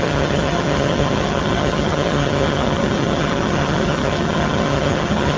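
Draft inducer motor of a 1997 Bryant Plus 90 gas furnace running steadily with a low hum during the startup pre-purge, before the burner has lit.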